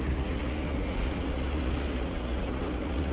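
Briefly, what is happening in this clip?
Steady rush of wind on the microphone with the rumble and rattle of a mountain bike riding a dirt trail, and a few sharp knocks as it goes over bumps.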